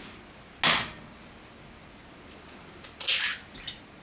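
An egg knocked once against the rim of a glass measuring jug: a single sharp crack about a second in. About two seconds later comes a short crackle as the shell is pulled apart over the jug.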